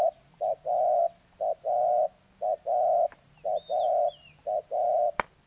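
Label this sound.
dove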